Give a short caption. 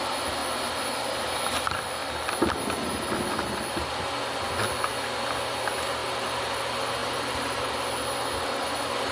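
2008 Dyson DC25 Animal upright vacuum cleaner running on a vinyl floor, a steady rush with a constant high whine.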